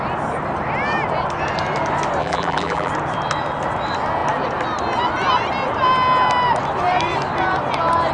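Indistinct shouts and calls from lacrosse players and sideline spectators over a steady outdoor hiss, with one long held call about six seconds in and a few sharp clicks.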